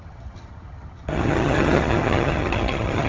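Subway train running past, starting abruptly about half a second in, loud and dense with a heavy low rumble, after faint outdoor background.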